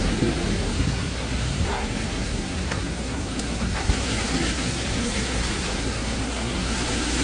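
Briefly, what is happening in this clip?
Heavy rain falling steadily, with a low rumble of road traffic beneath it.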